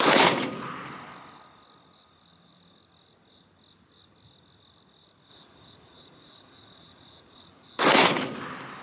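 Two single shots from a Ruger SR9C 9mm pistol, about eight seconds apart. Each is loud and sharp, with about a second of echo fading after it.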